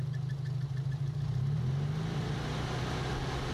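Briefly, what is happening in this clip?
Nissan SR20DET turbocharged four-cylinder engine idling.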